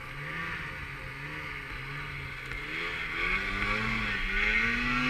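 Snowmobile engine running, its pitch wavering at first and then climbing steadily over the last two seconds as it speeds up and grows louder.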